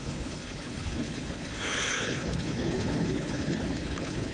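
Thunder rumbling steadily under falling rain, with scattered drop ticks. About two seconds in, a brief high-pitched sound of about half a second cuts through the rumble.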